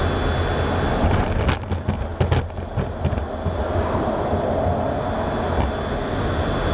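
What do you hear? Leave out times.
A fighter jet's engines and airflow heard from inside the cockpit: a steady rumble and rush with a thin high whine.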